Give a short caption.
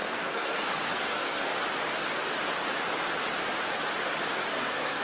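Steady rushing of water pouring from a dam's open spillway gates into the rapids below.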